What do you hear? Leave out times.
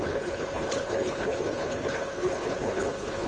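Water trickling and bubbling steadily from running aquarium filters and aeration, with a steady hum underneath and a few light clicks of plastic parts being handled.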